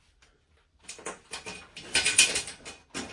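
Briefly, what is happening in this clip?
Handling noise of a perforated metal cabinet support rail with a small leveling tab being set into it.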